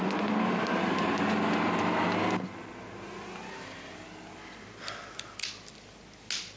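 Steady street traffic noise that cuts off abruptly about two seconds in. Then come a handful of sharp metallic clicks, about five over the last few seconds, as pistol cartridges are pressed one by one into a magazine.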